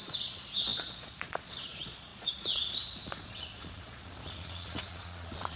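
Songbirds singing rapid runs of high, falling chirps, busiest in the first half, over footsteps on a dirt woodland trail.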